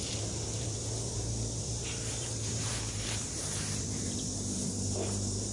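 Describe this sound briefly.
Summer orchard ambience: a steady high chirring of insects in the grass, with a few light knocks and rustles as plums are picked from the branches.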